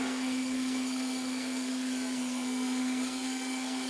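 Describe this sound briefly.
A steady machine drone, like an electric motor running, with a strong low hum over a hiss.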